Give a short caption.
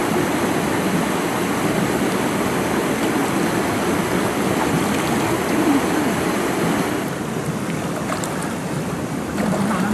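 Fast-flowing river rushing steadily past the bank as a continuous hiss of water.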